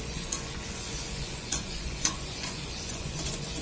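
Luchi deep-frying in hot oil, a steady sizzle, with a few sharp clicks; the loudest click is about one and a half seconds in.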